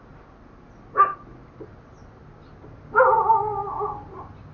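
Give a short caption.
Spotted dove cooing as a decoy call.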